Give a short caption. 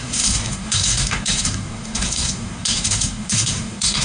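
Typing on a computer keyboard: a quick, irregular run of keystroke clicks over a low steady hum.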